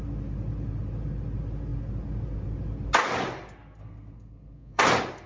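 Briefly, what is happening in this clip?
Kimber Micro 9 9mm micro pistol firing in an indoor range.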